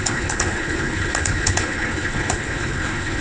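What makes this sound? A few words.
clicking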